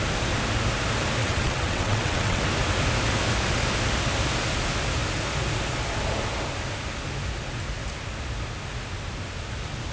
a storm arrives (Sony PCM D50, DPA4060)
Berlin, Germany, 5 October 2017